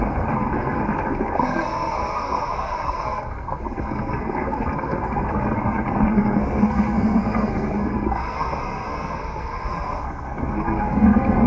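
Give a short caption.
Scuba regulator breathing heard through an underwater camera housing.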